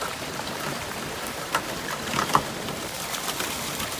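Heavy rain falling steadily, pattering on pavement and foliage as a continuous hiss of drop ticks, with a few slightly louder short sounds about halfway through.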